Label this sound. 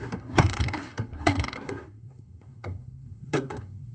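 motorcycle kick-starter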